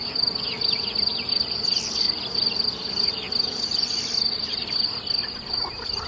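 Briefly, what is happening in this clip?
A sequence of Mediterranean nature sounds. A steady, high, pulsing cricket trill comes first.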